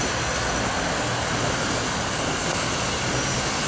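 GWR pannier tank steam locomotive moving slowly along the yard tracks: a steady low rumble and hiss, with one short click a little before the end.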